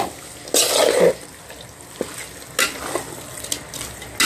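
A spoon stirring and scraping shredded cabbage and chicken against the inside of a metal cooking pot, in four short scrapes spread across the few seconds.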